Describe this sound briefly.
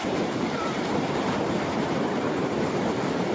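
Ocean surf breaking on a beach, a steady rush of waves.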